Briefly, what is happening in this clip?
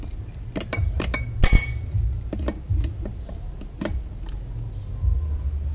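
Circlip pliers working a steel snap ring into the bore of a Kubota HST pump housing: scattered small metallic clicks and taps.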